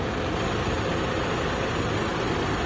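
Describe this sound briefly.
School bus engine running steadily, close by, while the bus stands at the stop.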